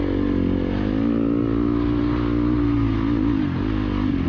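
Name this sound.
dirt bike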